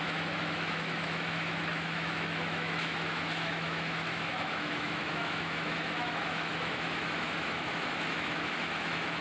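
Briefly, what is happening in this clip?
Turmeric grinding mill running steadily under load, driven by an electric motor and grinding dried turmeric into powder. It makes a constant low hum under a dense rushing, whirring noise.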